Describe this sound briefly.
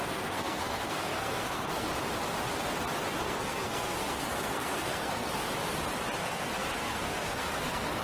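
Ocean surf: a steady, even wash of water noise with no distinct swells or single wave crashes.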